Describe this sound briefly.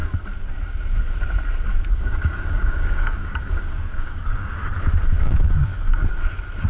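Wind buffeting the microphone: a low rumble that swells and fades, loudest in a few gusts. A faint steady high whine runs under it.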